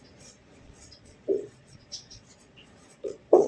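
Marker pen writing on a whiteboard: a run of short, faint scratchy strokes as letters are drawn.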